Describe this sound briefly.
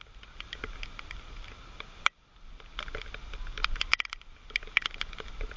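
Rain pattering, with drops striking close to the microphone as dense, irregular crackling clicks over a low rumble.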